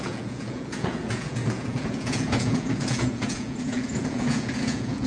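Hospital stretcher being wheeled over a corridor floor: a steady rolling rumble with its metal frame and wheels rattling in irregular clicks.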